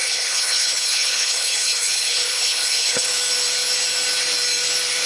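Angle grinder running with its disc grinding against a steel rod that is spun by an electric drill, an improvised lathe turning the shaft down to a smaller diameter. Steady motor whine under a harsh grinding hiss, and a motor winds down right at the end.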